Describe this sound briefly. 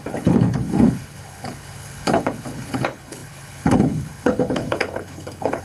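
Wooden boards and sticks knocking and clattering as they are handled and set down, in a dozen or so irregular knocks and short clatters.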